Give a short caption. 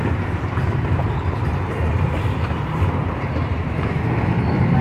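Steady low rumble of a horse-drawn carriage rolling along a city street, heard from on board.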